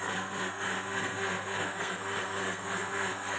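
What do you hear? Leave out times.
Electric countertop blender running steadily at full speed, its motor whirring as the blades churn a jug of bananas, milk and sugar.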